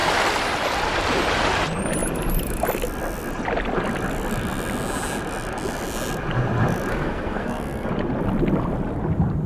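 Sea water sounds: a rushing wash of waves and splashing for about two seconds, then a sudden change to a duller, muffled underwater wash with a few faint ticks.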